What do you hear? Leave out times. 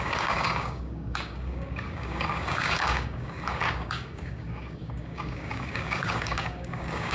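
Toy remote-control jeep driven in short spells, giving a light, clicky crackle from its small drive motor, plastic gears and tyres on the plastic sheet.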